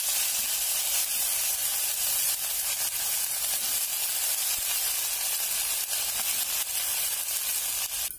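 Chopped onions, green chillies and ginger-garlic paste sizzling in hot oil in a pan, with a steady hiss as they are stirred with a wooden spatula. Near the end the sizzle drops away sharply for a moment and there is a single click.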